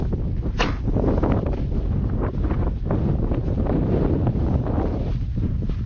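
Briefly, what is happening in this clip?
Wind buffeting the microphone in a loud, low rumble.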